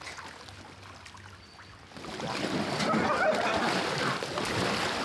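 Pool water splashing and sloshing as a swimmer thrashes with a homemade cardboard boat that is breaking apart and sinking under him, starting about two seconds in, with brief voices.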